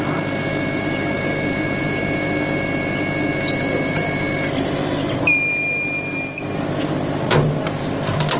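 Laser cutting and engraving machine running with a steady hum and a high whine; the whine stops about four seconds in, and a second later the machine gives one loud beep of about a second, signalling the job is finished. Then come several short knocks as cut MDF pieces are lifted out of the sheet.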